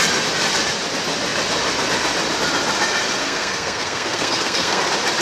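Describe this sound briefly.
Freight cars rolling past close by: a steady clatter and rumble of steel wheels on rail, swelling a little at times as cars go by, with faint wavering wheel squeal mixed in.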